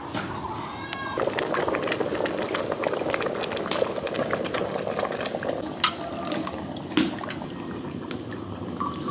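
Water sloshing and splashing in a metal bowl as peeled zucchini pieces are handled in it, strongest for a few seconds from just under one and a half seconds in, with sharp clicks and taps of the pieces and the boti blade scattered through.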